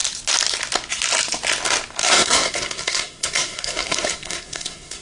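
A foil trading-card pack wrapper being torn open and crinkled in the hands, in irregular crackles. It is loudest about two seconds in, then fades.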